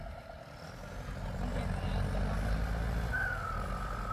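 Diesel engines of a turbocharged 7610 farm tractor bogged in swamp mud and a CAT 313D2 excavator working right behind it, running hard under load and growing louder about one and a half seconds in. Near the end a high whine slides slowly down in pitch.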